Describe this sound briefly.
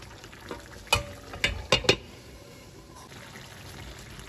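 Chicken and potato curry simmering and bubbling in a stainless steel pan.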